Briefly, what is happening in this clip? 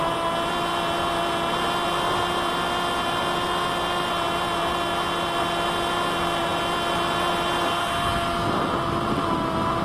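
Electric motor and propeller of a C1 Chaser 1200 mm flying wing, heard from its onboard camera in cruise: a steady pitched whine whose pitch wanders slightly.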